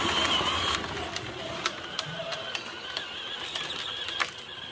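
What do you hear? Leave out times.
Child's plastic ride-on toy jeep rolling over a rough, gravelly road under an adult's weight.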